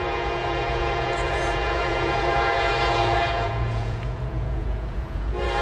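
Norfolk Southern diesel locomotive's air horn sounding a long blast of nearly six seconds, a brief break, then a second blast, over a low steady rumble.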